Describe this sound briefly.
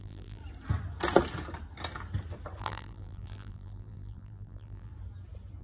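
Several short clusters of light clinks and rattles from small hard parts being handled, over a steady low rumble.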